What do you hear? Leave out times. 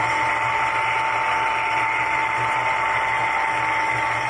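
SEMIRAL SM 45 radial drill running, its spindle motor and gearbox turning steadily with a constant whine over a low hum.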